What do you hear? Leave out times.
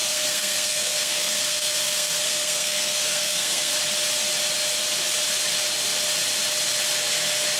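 Dirt Devil Power Reach Multi-Cyclonic bagless canister vacuum running steadily, with a constant motor whine over the rush of suction.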